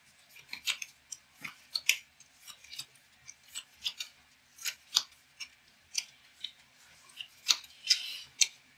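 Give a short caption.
Trading cards handled and set down during play.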